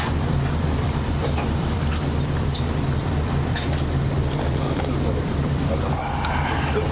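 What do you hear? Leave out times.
Loud, steady low hum of restaurant kitchen machinery such as ventilation fans, running without change. Short, noisy sounds of noodles being slurped and eaten come now and then over it.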